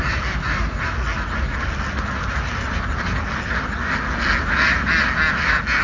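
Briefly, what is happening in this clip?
A large flock of farmed ducks quacking continuously in a dense, overlapping chorus.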